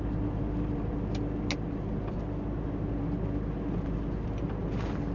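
Scania 113 truck's six-cylinder diesel engine running steadily at cruise, heard from inside the cab with road noise, a steady drone with a constant hum. Two faint clicks about one and a half seconds in.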